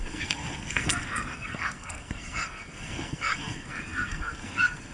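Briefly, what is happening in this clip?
A yard of harnessed Alaskan husky sled dogs yelping and whining, many short high-pitched calls overlapping without a break.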